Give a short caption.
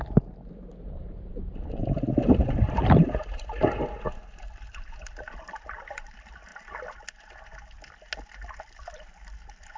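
Water sound picked up by a snorkeler's camera: muffled gurgling and sloshing.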